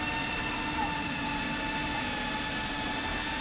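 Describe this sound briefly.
iFlight ProTek35 FPV drone's brushless motors and ducted propellers whining at a steady high pitch in flight.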